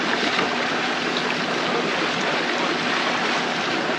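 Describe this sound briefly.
Steady rushing hiss of sea water around a fishing boat, even throughout, with no clear engine note.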